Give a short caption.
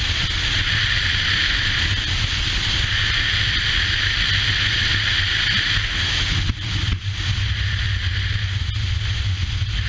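Motorcycle cruising at highway speed: steady wind rush over the bike-mounted camera's microphone, with the engine's low, even drone underneath.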